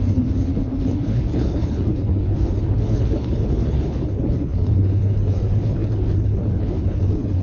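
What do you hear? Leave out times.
BMW R1200GS boxer-twin motorcycle engine running at a steady cruising speed, a low hum under a haze of wind and road noise, heard from on the moving bike.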